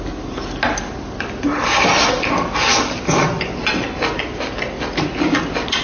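Chopsticks clicking and scraping against a ceramic rice bowl as food is shoveled into the mouth, with chewing. A sharp click comes about a second in, and scratchy scraping about two and three seconds in.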